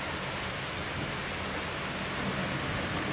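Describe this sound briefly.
Heavy downpour hissing steadily.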